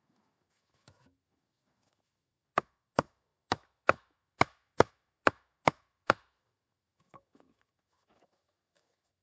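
Wood knocking on wood: nine sharp, evenly spaced knocks at about two and a half a second, as the pole legs of a small log stool are knocked home into the bored holes of its sawn log-disc seat.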